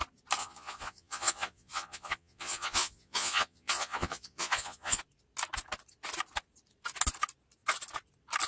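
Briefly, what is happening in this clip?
Mechanical keyboard clicking: plastic keycaps and switches on a Redgear Shadow Blade clacking in many quick, irregular strokes.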